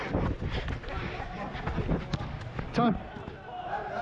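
Indoor five-a-side soccer on artificial turf: a run of thuds from running footfalls and ball contacts, with a laugh at the start and a shout about three seconds in.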